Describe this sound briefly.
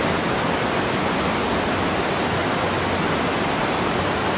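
A small river waterfall: water pouring and splashing over rocks in a steady, unbroken rush.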